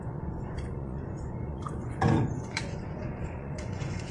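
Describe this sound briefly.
A wooden spoon working in a pot of broth on the stove.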